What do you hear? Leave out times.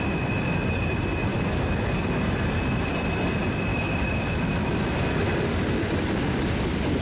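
Freight train cars rolling past close by: a steady rumble of steel wheels on the rails.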